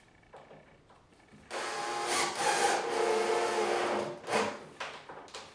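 Cordless drill running steadily for about two and a half seconds, then a brief second burst, driving a screw into the door latch faceplate.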